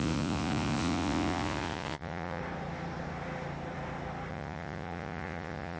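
SPACE 2000 hovercraft engine and fan running loud and close for about two seconds. It then cuts suddenly to a quieter, steady drone as the hovercraft travels across the flats.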